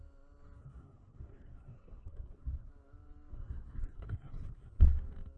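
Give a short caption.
Small racing boat's engine running on the water, its pitch rising and falling with the throttle, over a low buffeting rumble on the onboard microphone.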